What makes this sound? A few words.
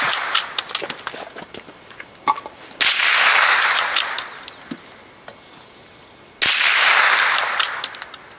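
gunshot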